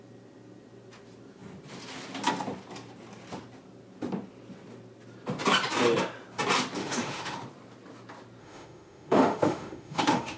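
Styrofoam packing blocks and a cardboard box being shifted and handled: bursts of scraping and rubbing starting about two seconds in, then a sharp knock about nine seconds in, the loudest sound, and a smaller one just after.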